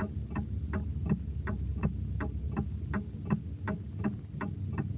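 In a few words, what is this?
ticking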